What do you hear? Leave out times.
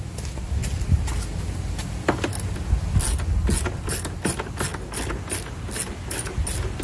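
Socket ratchet clicking as a bolt is backed out.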